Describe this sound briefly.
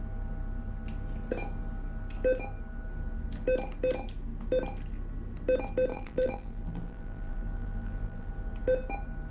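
ATM keypad beeping as keys are pressed: about nine short, identical beeps in uneven clusters, some in quick runs of three, over a steady machine hum.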